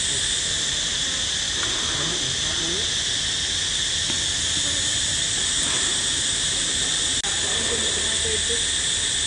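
Steady shrill chorus of insects, an even high-pitched drone that never lets up.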